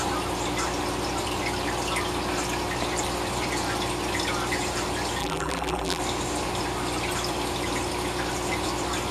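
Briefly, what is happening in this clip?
Fish tank water bubbling and trickling steadily, with many small drips and splashes, over a steady low hum.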